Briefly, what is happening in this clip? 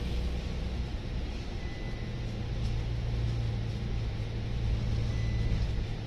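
Volvo B9TL double-decker bus heard from its upper deck while driving: a steady low rumble of the diesel engine and road, the engine note rising and falling as the bus pulls and eases off.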